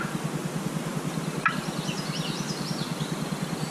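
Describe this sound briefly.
Hen-turkey yelping on a turkey call, worked by a hunter to draw in a gobbler.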